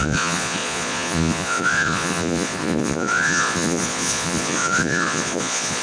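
Miniature 4-6-2 steam locomotive model rolled slowly by hand along its track: wheels and coupling rods rattle and knock, with a short rising-and-falling squeak about every second and a half, once per turn of the driving wheels.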